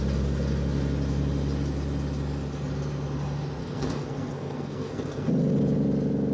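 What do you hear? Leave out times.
Cummins N14 diesel truck engine running under way, heard from inside the cab as a steady drone.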